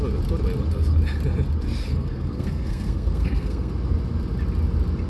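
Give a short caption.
Car in motion heard from inside the cabin: a steady low rumble of engine and tyres on the road.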